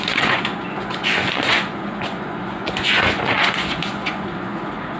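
Paper pages of a spiral-bound notebook being turned and handled, rustling in three bursts.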